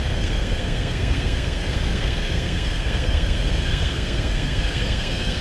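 Steady rush of river water spilling over a small concrete weir and running through the riffle below it.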